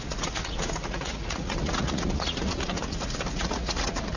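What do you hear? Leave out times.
Rainwater dripping and pattering on leaves after rain: a dense, irregular run of small ticks.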